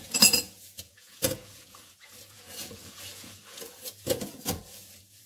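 A cut-crystal salad bowl being scrubbed with soapy rubber-gloved hands, the glass clinking and knocking against the stainless steel sink and other dishes several times between softer rubbing sounds, with two knocks close together past the middle.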